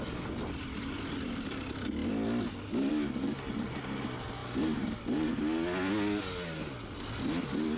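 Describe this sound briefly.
Enduro dirt bike engine running hard, its pitch rising and falling again and again as the throttle is opened and closed through the trail.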